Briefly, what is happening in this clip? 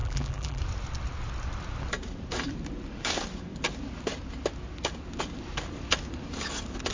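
Wood fire burning in a small stainless-steel fire pit: a steady low rush of flame with scattered crackles and pops.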